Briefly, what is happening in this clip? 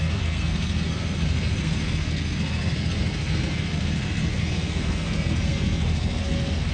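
Helicopter in flight heard from inside the cabin.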